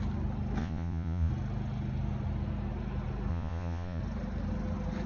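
Generator engine running steadily, a low, even hum.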